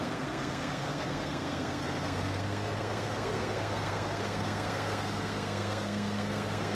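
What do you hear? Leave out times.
Claas Jaguar 980 forage harvester at work chopping corn, its twin six-cylinder Mercedes-Benz OM 460 LA engines running under load. A steady deep engine drone sits under a broad rushing noise.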